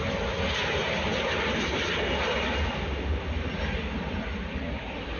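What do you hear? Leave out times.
Embraer E175 jet on its takeoff roll, its twin GE CF34-8E turbofans at takeoff power.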